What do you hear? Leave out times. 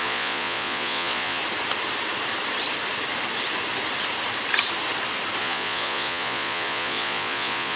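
Steady rush of river water tumbling near a waterfall, an even hiss with no change. A few faint ticks from handling the wet net sit over it.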